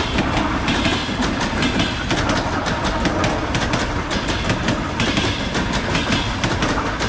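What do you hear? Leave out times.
ER9-series electric commuter train running past close by.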